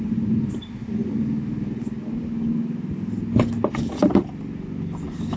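Handling noise: a cluster of sharp knocks and clacks about three and a half to four and a half seconds in, and a few more near the end, as a cardboard phone box is handled and set down. Under it runs a steady low hum.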